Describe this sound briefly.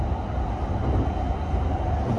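JR Yokosuka Line electric commuter train running steadily along the line, heard from inside the front car behind the cab. There is a continuous low rumble of wheels on rail, a steady hum, and scattered faint rail clicks.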